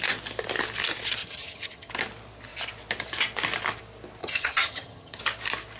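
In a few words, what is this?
packaging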